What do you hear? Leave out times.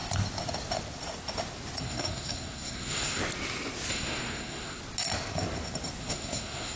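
Ratchet wrench clicking as it drives the four bolts of a cover on a two-stroke dirt bike cylinder. A few separate clicks and knocks come first.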